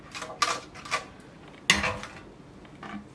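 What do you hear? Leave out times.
Clicks and knocks of a metal box grater against an enamel plate as grated red onion is knocked off it.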